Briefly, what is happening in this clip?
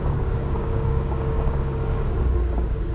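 Jeep Renegade driving slowly over a rough unpaved gravel forest road. The engine's pitch steps up and down several times with the throttle, over a continuous low rumble from the tyres and suspension on the loose surface.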